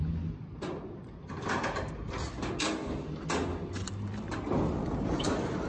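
Metal chain rattling and clanking on a rusty steel door in a corrugated-iron wall as it is unhooked, then the door pulled open, with a run of sharp knocks and clanks from about half a second in.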